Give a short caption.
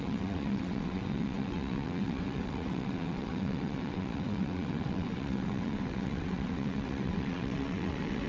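Asphalt paver's diesel engine running steadily at a constant low speed as the machine creeps down the loading ramps off a low-bed trailer. It is a loud, even hum with a steady low tone.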